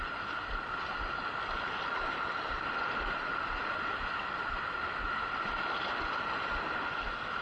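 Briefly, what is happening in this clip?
Steady wind and sea noise on the microphone under a constant high-pitched hum.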